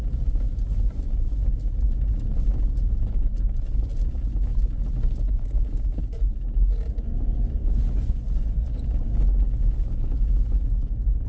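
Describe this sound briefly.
Steady low rumble of a Ford Endeavour SUV being driven on a rough road, with the engine and tyre noise heard from inside the cabin.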